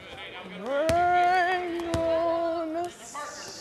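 A woman's close-miked voice sings one long wordless note. It slides up about a second in and is held steady for about two seconds. Two sharp knocks sound under it, and a brief hiss follows near the end.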